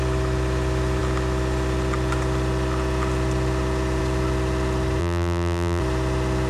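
Excavator's diesel engine running at a steady idle, an even drone with a fixed pitch.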